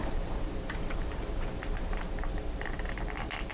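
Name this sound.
hot glue gun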